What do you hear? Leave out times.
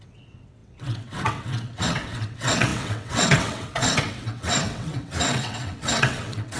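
Tramontina pole pruning saw with a curved, triple-ground blade cutting through a Surinam cherry branch.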